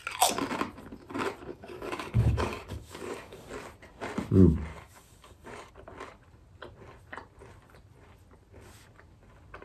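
A kettle-cooked potato chip bitten with a sharp crunch about half a second in, then chewed with crisp crunching that thins out and dies away over the following seconds. A short closed-mouth "mm" comes partway through.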